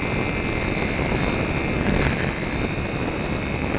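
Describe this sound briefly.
HobbyZone Super Cub RC airplane in flight, heard from a camera mounted on the plane: a steady high electric-motor whine and propeller buzz over rushing wind.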